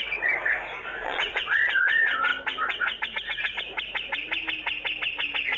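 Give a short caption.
Male cucak jenggot (grey-cheeked bulbul) singing.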